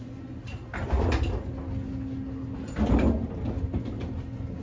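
Elevator running with a steady hum and a low rumble, with two louder rumbling knocks about one second and three seconds in.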